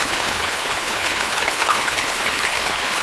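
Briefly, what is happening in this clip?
Steady rain hissing.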